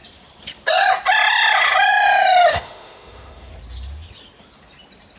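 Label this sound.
rooster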